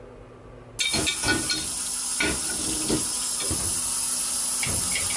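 Kitchen faucet turned on about half a second in, water running steadily into the sink, with dishes and glasses knocking and clinking in it.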